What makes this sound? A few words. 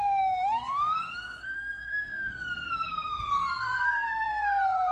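siren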